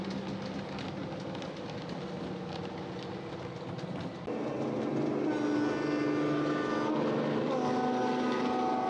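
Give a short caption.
Accurascale OO gauge Class 55 Deltic model's DCC sound decoder, with the Legomanbiffo sound file, playing the Deltic's engine through the model's speaker.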